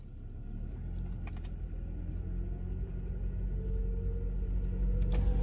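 Car engine running at low speed, heard from inside the cabin as a steady low rumble, with a couple of short clicks about five seconds in.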